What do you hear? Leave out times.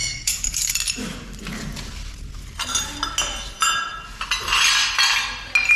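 Broken Talavera ceramic plate shards clinking against each other as the pieces are picked through: a string of sharp clinks at uneven intervals, some ringing briefly.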